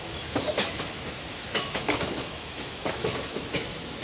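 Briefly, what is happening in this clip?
Passenger train running through station-yard points, heard from the coach doorway.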